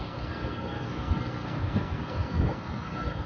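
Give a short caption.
Steady vehicle running noise with indistinct voices in the background.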